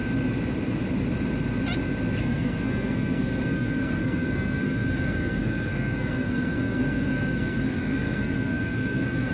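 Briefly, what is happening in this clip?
Cabin noise inside a Boeing 737-700 in flight: the steady roar of its CFM56 jet engines and the rushing air, with a constant whine held on one pitch above it.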